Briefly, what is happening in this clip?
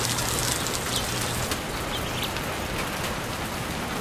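Steady rain falling on wet concrete, drops pattering and splashing into thin standing water.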